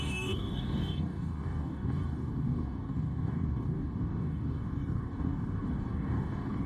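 Engines of many motorcycles idling together in a stopped queue, a steady low rumble. A brief high beep-like tone sounds at the very start.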